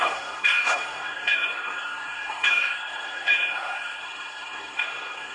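Protosound 2.0 sound system of an MTH O-gauge Pennsylvania H10s model steam locomotive playing its steam sounds: a series of sharp chuffs, each with a short ringing tone. The chuffs come close together at first, then space out and get quieter, with a faint steady tone under them.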